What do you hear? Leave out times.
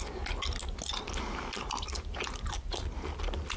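A person chewing bubblegum with the mouth open: a steady run of quick wet clicks and smacks.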